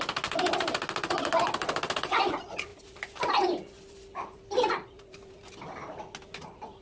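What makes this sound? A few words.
scraper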